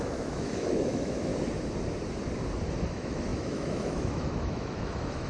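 Ocean surf breaking and washing in foam over shore rocks, a steady rush of water, with wind buffeting the microphone.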